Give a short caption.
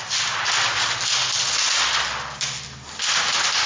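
A large sheet of full blue (CTB) lighting gel crinkling and rustling as it is handled and laid over the front of a softbox, in a dense run of crisp plastic crackles.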